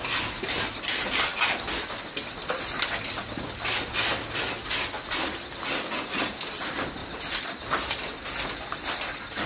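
Quick, irregular rubbing strokes, several a second, on the wet painted steel of a truck cab as fresh fake-patina paint is wiped and washed back to show the colour beneath.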